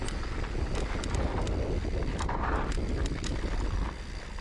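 Wind buffeting the microphone of a camera carried on a moving mountain bike, a steady heavy rumble, with tyres on a dirt trail and scattered sharp clicks and knocks from the bike.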